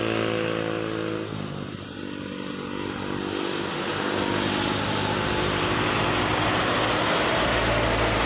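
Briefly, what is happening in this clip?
Traffic on a wet road.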